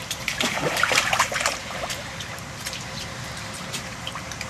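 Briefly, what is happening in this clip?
Muscovy ducks splashing and dabbling in shallow water, with water trickling.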